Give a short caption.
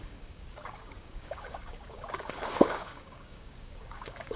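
A hooked carp splashing and thrashing at the water's surface in several bursts.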